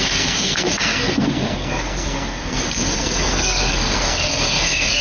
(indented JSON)
{
  "title": "Plaza de Cavana, Nerja - a flock of squeaking birds",
  "date": "2007-12-04 19:21:00",
  "description": "a flock of squeaking birds",
  "latitude": "36.75",
  "longitude": "-3.88",
  "altitude": "27",
  "timezone": "Europe/Madrid"
}